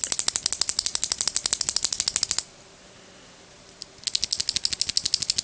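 A loose Kailh BOX Jade-type clicky keyboard switch worked rapidly by hand: a fast, even run of sharp clicks, about a dozen a second. The clicks stop almost two and a half seconds in and start again after a pause of about a second and a half.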